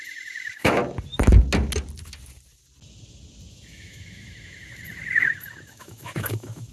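Whistling flying disc in flight: a wavering whistle near 2 kHz that fades about a second in, comes back about four seconds in, and starts a third time near the end. After each whistle there are several loud thumps and knocks.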